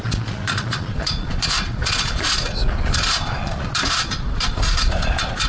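Irregular light metallic clinks and knocks, many in quick succession, over a steady low hum.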